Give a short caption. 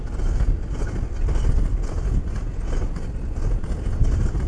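Double-stack intermodal freight train passing at speed: a steady rumble of steel wheels on rail with a continuous run of clacks as the cars roll over the track.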